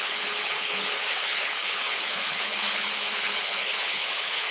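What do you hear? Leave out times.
Router spindle on a CNC machine running steadily while its bit cuts into cedar fence board, a constant, mostly high-pitched machining noise that holds unchanged throughout.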